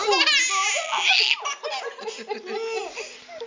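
A baby of about five months laughing in a run of short, high-pitched bursts.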